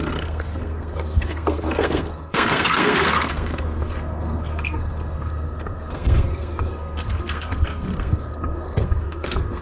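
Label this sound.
film soundtrack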